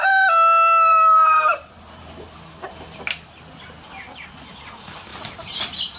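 A kacuk rooster (a kampung-chicken crossbreed) crows once, for about two seconds: a short rising opening, then a long held final note. Faint clucks and chirps from the other chickens follow.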